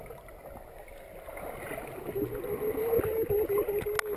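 Underwater water noise, gurgling and ticking against the microphone. In the second half a steady, slightly wavering hum-like tone holds for about two seconds, and a sharp click comes near the end.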